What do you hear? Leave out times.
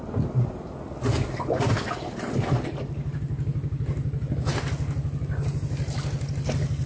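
A few sharp knocks and clatters.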